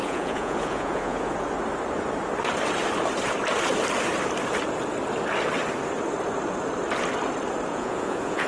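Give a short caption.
Shallow river water splashing and sloshing as people wade through it and push a woven bamboo fish trap down into it, with several sharp splashes over a steady rush of water.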